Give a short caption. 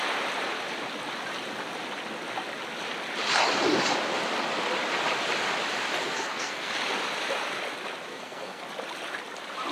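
Ocean waves breaking on the shore and washing back.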